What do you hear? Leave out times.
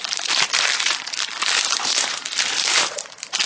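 Packaging crinkling as it is handled, in several long bouts with short pauses between.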